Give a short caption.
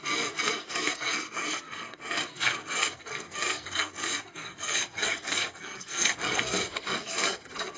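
Chisel scraping a wooden handle spun back and forth on a bow lathe: a quick, even run of rasping cuts, one with each stroke of the bow.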